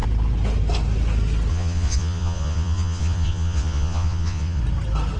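Steady low rumble of a car on the move, heard from inside the cabin, with scattered small clicks and rattles.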